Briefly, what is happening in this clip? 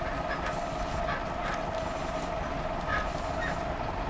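Tractor-mounted hydraulic winch reeling in its wire rope with the tractor's engine running: a steady mechanical hum with one held tone, and a few faint ticks and scrapes as the dragged tree comes through the snow and brush.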